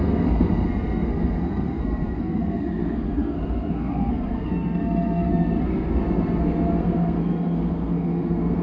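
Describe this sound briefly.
Long Island Rail Road M7 electric train pulling into the station, its wheels rumbling on the rails under a steady electric whine.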